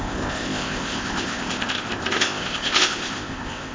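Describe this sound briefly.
City street ambience.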